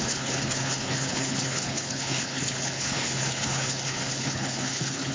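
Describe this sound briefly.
Engine of a hazelnut harvest machine running steadily at constant speed.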